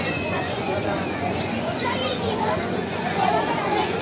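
Background chatter of people's voices at a distance, steady and fairly faint, with occasional children's calls.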